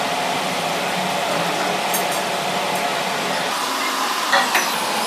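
A steady, even hiss of background noise, like a fan or air conditioning running, with a brief faint sound about four and a half seconds in.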